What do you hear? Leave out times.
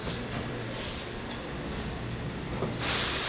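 Running water from a tap rinsing a fish's skin.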